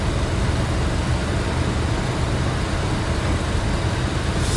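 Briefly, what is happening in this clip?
Car engine idling, a steady low rumble heard from inside the car's cabin.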